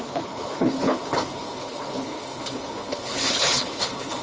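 A few light knocks and clicks, then brief rustling, as a person moves about and braces against the cabinets inside a motorhome.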